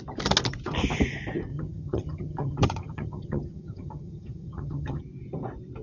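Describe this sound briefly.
Scattered knocks and clicks of handling on a fishing boat.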